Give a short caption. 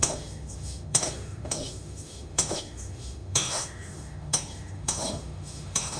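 A metal spoon clinking and scraping against a steel cooking pot. A few scattered clinks come first.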